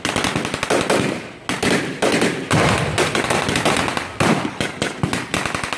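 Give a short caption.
Rapid blank gunfire from battle reenactors' rifles and machine guns.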